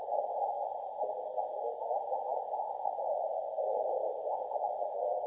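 Garbled radio reception from a ham radio receiver held on one frequency, played in reverse with reverb: a steady, thin and muffled warble with no clear words.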